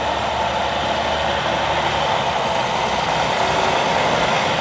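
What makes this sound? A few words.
bucket truck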